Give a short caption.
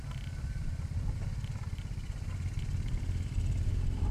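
Wind buffeting the microphone: a steady, fluctuating low rumble with no clear pitch.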